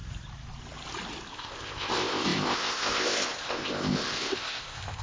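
Heavy splashing in shallow water as a large hooked fish thrashes while being pulled ashore, a burst of splashing that starts about two seconds in and lasts nearly three seconds.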